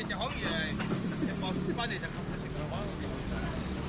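A steady low motor hum, with a burst of voices and laughter in the first second and scattered faint talk after it.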